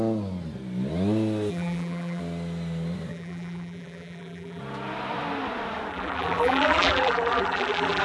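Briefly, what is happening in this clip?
M-Sport Ford Fiesta WRC rally car's 1.6-litre turbocharged four-cylinder engine.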